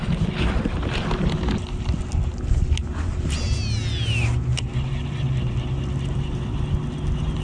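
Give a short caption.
Shimano SLX baitcasting reel's spool whining on two casts.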